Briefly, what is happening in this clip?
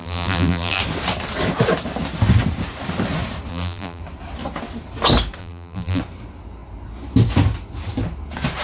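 Handling of a polystyrene packing box being moved and set down on a wooden floor: rubbing and scraping with a series of sharp knocks.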